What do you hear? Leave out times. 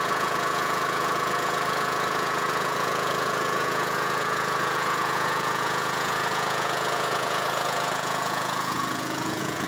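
Small engine of a crop-spraying rig running steadily, driving the pump that feeds the spray hose.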